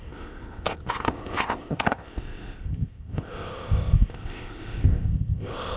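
A person walking over tundra scrub with a rifle: footsteps in the low brush and heavy breathing in long, loud breaths. A few sharp clicks of handled gear come between one and two seconds in.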